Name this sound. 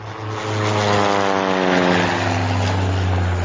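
engine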